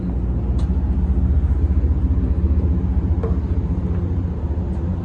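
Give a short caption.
Ferry port and on-board ambience: a steady low engine rumble with scattered knocks and clicks.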